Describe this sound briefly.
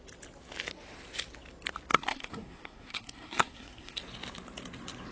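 Shiba Inu gnawing and crunching a stock-boiled chicken carcass: irregular sharp bone cracks and chewing.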